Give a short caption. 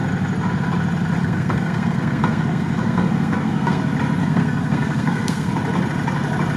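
An engine running steadily with a low hum.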